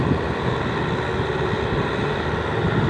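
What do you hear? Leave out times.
Kubota M6040SU tractor's diesel engine running steadily under load while its rear rotary tiller churns wet paddy mud.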